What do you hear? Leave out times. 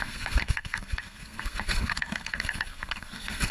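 Mountain bike clattering over a rough dirt trail.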